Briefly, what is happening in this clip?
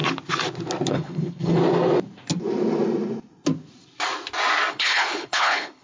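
Small magnetic balls clicking sharply as they snap together, with rattling and rubbing as slabs of them are pulled apart, slid and pressed into place.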